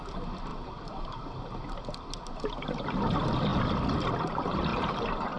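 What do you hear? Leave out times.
Scuba diver breathing through a regulator underwater.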